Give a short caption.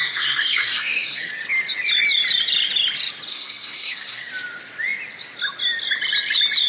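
Birdsong.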